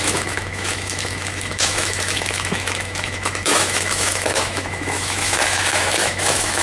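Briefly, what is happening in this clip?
Clear plastic shrink wrap crinkling and crackling as it is peeled off a boxed CD album.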